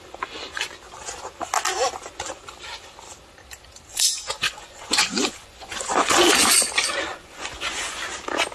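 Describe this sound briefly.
Intermittent rustling and clicking of hiking gear being handled.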